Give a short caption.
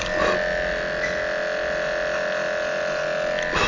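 Cordless pet clippers buzzing steadily while trimming the fur between a dog's paw pads, with a few sharp clicks along the way.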